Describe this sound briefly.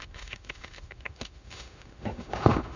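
Rustling and crinkling of a cardboard toy box with a plastic window being handled.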